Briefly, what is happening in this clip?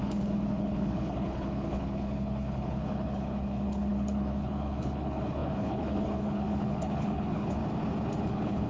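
Mercedes-Benz Citaro G articulated city bus with Voith automatic gearbox under way at a steady pace, heard from inside the passenger cabin: a continuous low engine and drivetrain drone over road noise, with faint clicks now and then.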